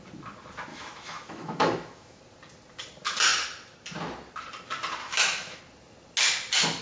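HK USP Compact .45 pistol being handled, its slide worked: a string of sharp metallic clacks about a second apart, the loudest about halfway through and two close together near the end.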